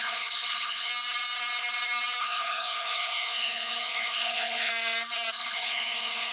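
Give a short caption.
Small handheld electric rotary tool switched on and grinding the cut edges of a hard plastic model car body with a grinding bit: a steady motor whine under a gritty scraping, the pitch sagging briefly several times as the bit is pressed into the plastic.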